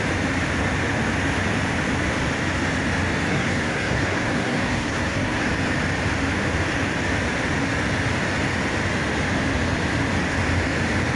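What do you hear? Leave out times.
Steady rushing air noise of a spray paint booth's ventilation running, with a spray gun in use.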